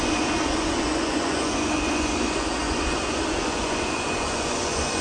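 Roborock S8 MaxV Ultra robot vacuum running: a steady hum from its suction fan, with a low steady tone and a faint higher whine.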